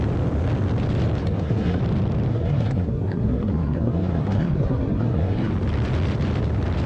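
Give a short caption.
Steady wind roar buffeting the camera microphone of a Honda X-ADV 750 riding at highway speed, over a deep, even rumble of engine and road.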